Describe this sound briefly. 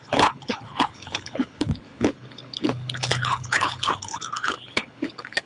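Loud crunchy bites and chewing of a crumbly white stick, a rapid irregular run of sharp crackles and crunches with short pauses between mouthfuls.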